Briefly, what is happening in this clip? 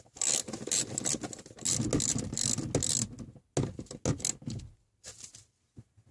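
Socket ratchet wrench clicking in rapid bursts as the bolts anchoring a car's front seat to the floor are loosened and backed out.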